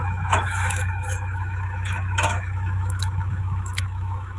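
Diesel engine running steadily at low revs, with a few light clicks and knocks over it.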